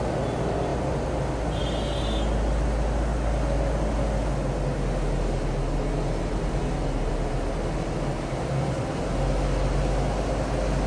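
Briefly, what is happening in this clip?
Steady low rumble of town traffic.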